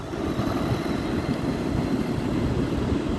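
Steady low rumbling noise of wind buffeting the microphone over the wash of surf, with no clear motor whine.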